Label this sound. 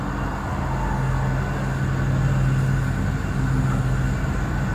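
background noise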